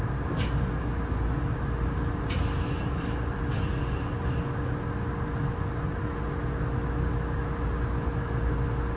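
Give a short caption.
Electric commuter train (Kintetsu 6820 series) standing at a station, heard from behind the cab: a steady low rumble with a held hum from its onboard equipment, and a few faint clicks.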